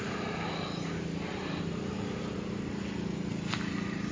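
Steady low engine hum in the background, with a faint click about three and a half seconds in.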